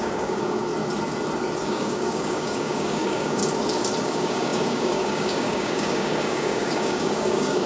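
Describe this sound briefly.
Shower spray running steadily, the water falling onto a soaked fake-fur coat.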